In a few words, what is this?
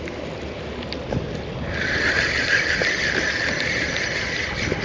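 boat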